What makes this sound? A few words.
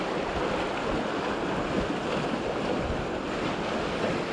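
river rapids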